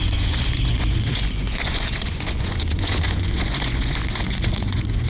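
A plastic bag of soft-plastic grub baits crinkling and rustling as it is handled, with many small irregular crackles over a low rumble.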